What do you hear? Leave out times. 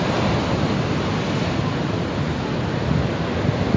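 Ocean surf breaking and washing onto the beach, a steady rushing noise, with wind buffeting the microphone in low, uneven rumbles.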